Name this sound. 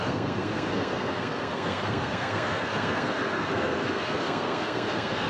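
jet engine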